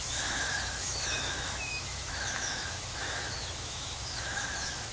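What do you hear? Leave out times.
Wild birds calling across open farmland.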